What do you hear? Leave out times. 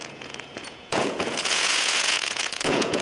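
Riot police guns firing less-lethal rounds.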